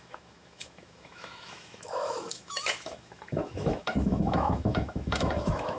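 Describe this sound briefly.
Young kittens and their mother cat moving about a blanketed pen: scattered small clicks and rustles, with faint cat sounds here and there.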